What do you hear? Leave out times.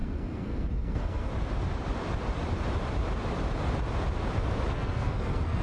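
Strong wind buffeting the microphone over the steady rush of rough surf breaking on a sandy beach.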